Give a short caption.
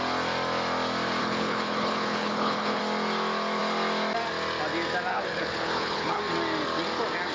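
Small engine of a backpack power sprayer running steadily, with voices in the background.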